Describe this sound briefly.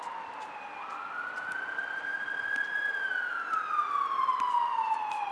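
Emergency vehicle siren on a slow wail: each cycle rises quickly, holds.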